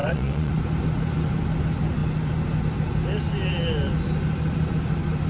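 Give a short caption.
A vehicle being driven, heard from inside the cabin: a steady low drone of engine and road noise that holds even throughout.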